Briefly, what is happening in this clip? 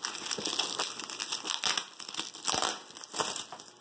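Clear plastic wrap crinkling and tearing as it is pulled off a fabric carrying bag, in irregular crackles with a few louder, sharper rips.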